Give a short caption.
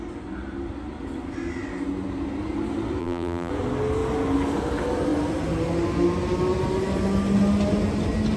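British Rail Class 313 electric multiple unit accelerating out of the station, its traction motors whining and rising steadily in pitch.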